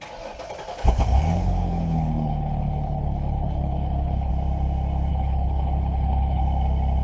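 Car engine starting, heard at the tailpipe: the starter cranks briefly, the engine catches about a second in with a short rev that falls away, then settles into a steady idle. The exhaust has no turbo whistle fitted.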